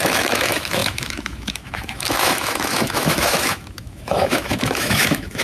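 Tissue paper and packaging crinkling and rustling in irregular stretches as a hand rummages through a gift box, pausing briefly about two-thirds of the way through.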